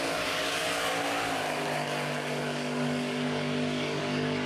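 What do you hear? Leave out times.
Front-engine dragster's engine at full throttle on a quarter-mile pass, its note climbing as it accelerates down the strip.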